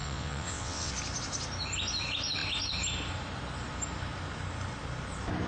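Outdoor background noise, a steady low rumble, with a short run of rapid high chirps in the middle. A louder low hum comes in near the end.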